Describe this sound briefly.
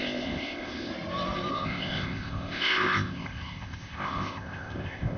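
Off-road competition car engine under hard acceleration.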